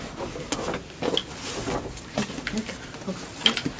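Near quiet, with a few faint, scattered light clicks and rustles of a gift box being handled.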